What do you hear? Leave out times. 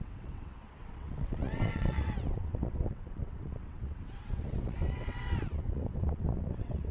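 Micro quadcopter's tiny Racerstar 1306 brushless motors on a 3S battery whining overhead. The pitch rises and falls in repeated sweeps as it is throttled and flies past.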